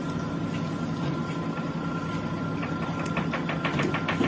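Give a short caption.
A steady machine hum, like a motor or fan.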